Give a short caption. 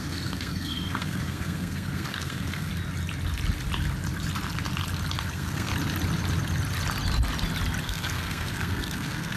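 Steady pouring and trickling of water from a garden fish pond's water feature.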